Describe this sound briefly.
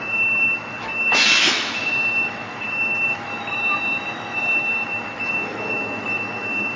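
Pallet conveyor assembly line running, with a steady high-pitched whine and a steady rattling hum.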